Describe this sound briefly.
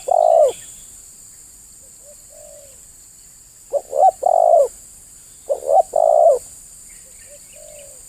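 Spotted dove cooing.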